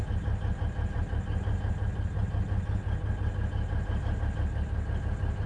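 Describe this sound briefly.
Diesel locomotive engine running steadily: a deep hum with a fast pulsing beat and a thin steady whine above it.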